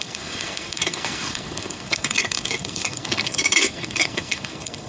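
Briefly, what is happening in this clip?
Water poured from a stainless steel vacuum flask into a metal camp cup, over the crackling of a wood campfire.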